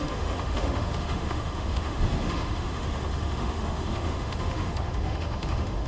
Braunschweig Hauptbahnhof, Gepäcktransportband, rec 2004
Brunswick, Germany